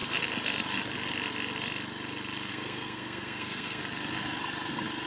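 Quad bike engine running steadily at an even speed, with no revving.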